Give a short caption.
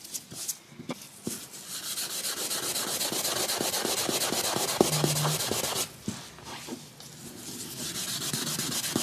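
Brisk hand rubbing over a repaired patch of laminate floor: three long bouts of fast scrubbing strokes.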